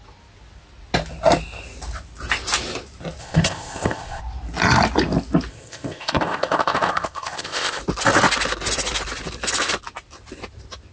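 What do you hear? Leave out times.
Irregular scrapes, clicks and knocks as the metal lamp parts are handled in a tray.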